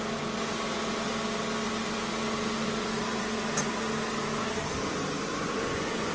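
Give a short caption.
Steady electrical hum and whir from running equipment, with several steady tones.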